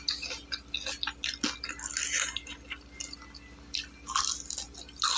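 A person biting and chewing crispy fried chicken close to the microphone: a string of irregular crunches.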